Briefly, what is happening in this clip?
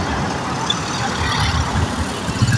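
Outdoor traffic noise with a vehicle passing close by.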